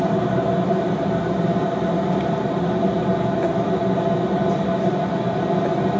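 Steady machine hum, like a kitchen appliance or extractor fan running, with a few faint clinks of a ladle against the pot.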